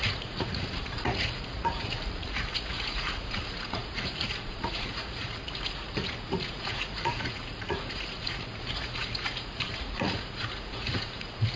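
A spatula stirring sautéed onions and raw eggs in a ceramic bowl: faint, irregular soft wet clicks and squishes, with one sharper tap against the bowl about nine and a half seconds in.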